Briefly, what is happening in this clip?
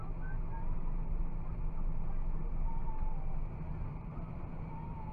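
John Deere 6190R tractor's six-cylinder diesel running steadily under load while pulling a mounted plough, heard from inside the cab.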